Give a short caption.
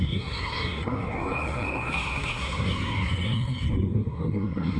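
Arrma Big Rock electric RC monster truck driving on a dirt track: its motor and drivetrain whine rising and falling in pitch with the throttle over and over, over the rumble of its tires on the dirt.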